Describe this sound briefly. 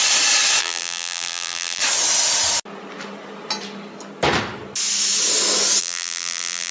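Plasma cutter cutting through steel wheel rims and plate.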